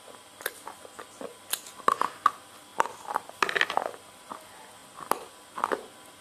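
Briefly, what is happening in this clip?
Close-miked chewing of spicy stir-fried noodles.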